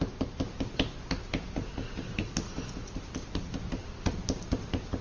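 Fingertips patting dry seasoning rub into thin raw pork chops on a wooden cutting board: quick, light, soft taps, several a second.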